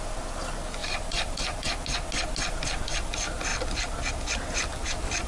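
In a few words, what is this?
case-back opener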